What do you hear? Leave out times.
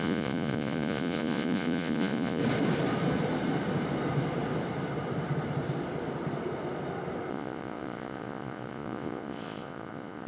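New Jersey Transit multilevel commuter train passing on the rails.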